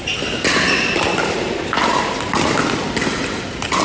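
Plastic pickleball knocking on paddles and bouncing on the hard indoor court between points: about six sharp, irregular knocks that ring on in a large hall.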